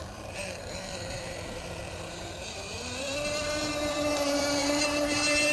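Gas-powered RC speedboat's small two-stroke engine running across the water, its pitch rising sharply about three seconds in and then holding steady at the higher pitch as the throttle opens.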